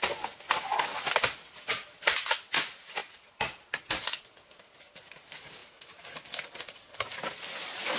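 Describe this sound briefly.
Bamboo poles being dragged and handled through dry forest undergrowth: dry leaves and stems crackle and rustle, with many irregular sharp knocks and snaps.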